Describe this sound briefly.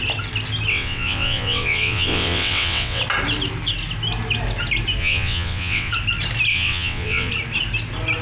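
A flock of chickens clucking and calling continuously, with a few sharper, louder moments scattered through and a steady low hum underneath.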